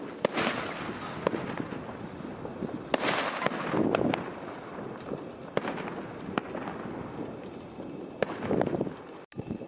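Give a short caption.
Fireworks going off.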